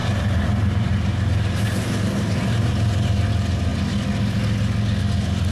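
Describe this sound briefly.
Diesel locomotives of a CSX freight train running under power, a loud, steady low engine drone with rumbling noise over it.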